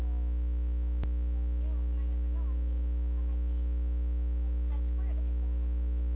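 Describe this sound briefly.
Loud, steady electrical mains hum in the recording: a low buzz with a stack of overtones that does not change. Faint, scattered small sounds sit underneath it.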